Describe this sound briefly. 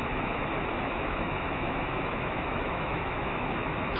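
Steady rushing of water from a rain-swollen waterfall and cascading stream.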